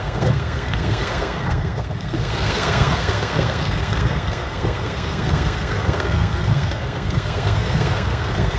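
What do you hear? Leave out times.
Car driving in the rain: a steady low road rumble under the hiss of rain and wet tyres.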